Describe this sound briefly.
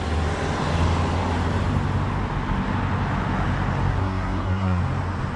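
Road traffic.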